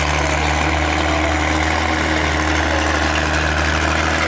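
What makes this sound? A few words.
tractor engine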